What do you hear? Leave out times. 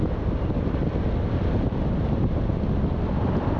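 Steady low rumble of wind buffeting the microphone, mixed with the road noise of a moving bus.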